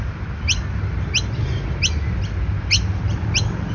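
Noisy miner chicks giving repeated sharp, high-pitched begging calls, one roughly every two-thirds of a second, calling for their parents.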